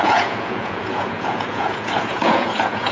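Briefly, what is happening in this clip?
Spoon beating thick gram-flour batter in a metal bowl, scraping and knocking against the bowl's side.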